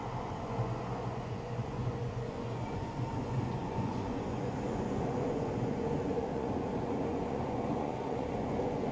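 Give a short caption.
Siemens C651 metro train pulling out of a station and running through a tunnel, heard from inside the carriage.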